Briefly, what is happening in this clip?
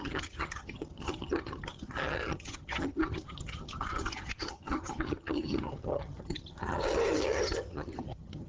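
Close-miked wet chewing and slurping of beef rib doenjang stew: irregular squelching mouth sounds as broth and tender rib meat are eaten and meat is gnawed off the bone.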